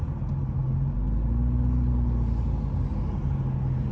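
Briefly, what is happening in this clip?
Car engine and road noise heard from inside a moving car: a steady low hum whose pitch drops and rises again a few times as the car slows and speeds up.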